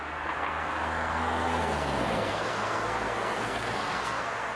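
Cars passing on an asphalt street: tyre noise and engine hum. The engine note falls about two seconds in as a car goes by.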